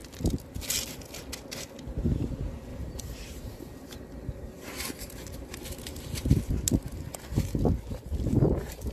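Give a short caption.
Loose gravel ballast crunching and rattling as it pours out of the opened bottom doors of a G-scale model hopper car onto the track.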